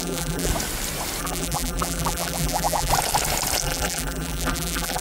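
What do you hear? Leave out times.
Liquid bubbling and pouring.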